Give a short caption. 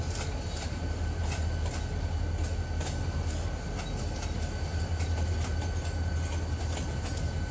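Loaded freight train's hopper cars and boxcars rolling past at steady speed: a continuous low rumble with wheels clicking over the rail joints. Short wheel squeals come through now and then.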